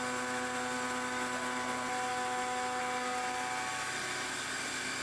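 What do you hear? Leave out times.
CNC milling machine cutting an aluminium block for a PC case body.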